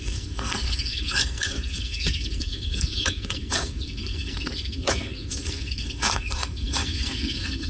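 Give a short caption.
A steel spade digging into dry, grassy soil: irregular scrapes and sharp knocks as the blade strikes and turns the earth.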